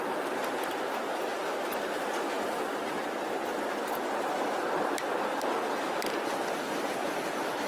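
Steady wash of small surf breaking on a sandy beach. A few sharp clicks come about five to six seconds in.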